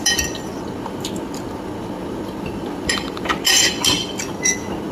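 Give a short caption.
Metal cutlery clinking and tapping against a ceramic dinner plate in scattered, irregular clinks, over a steady low background hum.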